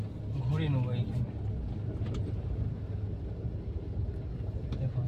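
Suzuki car's engine running at low speed during a slow, tight turn, heard from inside the cabin as a steady low hum. A brief bit of voice comes in about half a second in.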